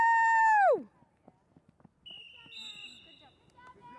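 A person's loud, high whoop of cheering: it rises sharply, holds for about a second, then falls away. A fainter, higher call follows in the second half.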